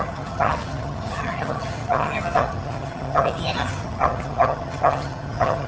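A dog barking in a steady string of short, high yips, two or three a second.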